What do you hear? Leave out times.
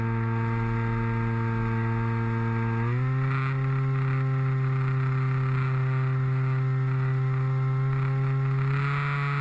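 Electric motor and propeller of a model airplane running in flight with a steady whine.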